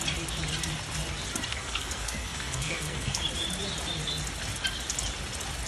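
Steady light rain with scattered sharp drop ticks, and a few faint high bird chirps in the middle.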